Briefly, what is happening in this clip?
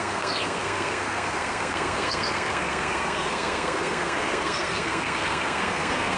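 Victorian Railways R class express steam locomotive approaching from afar, working hard.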